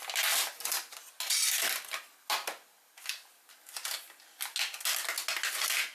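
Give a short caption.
Unboxing: a cardboard box and a clear plastic blister tray being handled and pulled apart, giving irregular rustles, scrapes and crinkles.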